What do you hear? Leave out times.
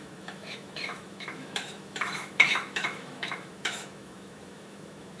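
A metal spoon scraping and tapping against a small bowl as chickpea flour is tipped out into a glass bowl: a run of light clicks and scrapes.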